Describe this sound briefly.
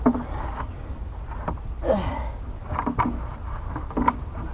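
Steady high-pitched insect chorus.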